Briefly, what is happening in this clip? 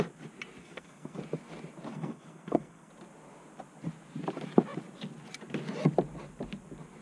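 Irregular clicks, knocks and rustles of hands and a tool working at a car's interior trim and carpet.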